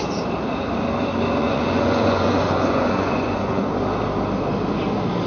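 Steady hum and rushing bubbling of aquarium air pumps and sponge filters running in the fish tanks, with a short hiss at the very start.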